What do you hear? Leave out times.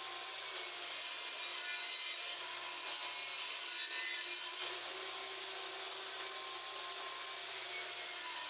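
Benchtop table saw running steadily while pallet-wood boards are pushed through it, ripping a thin strip off each edge. The saw's high whine sags slightly in pitch several times over its even, continuous noise.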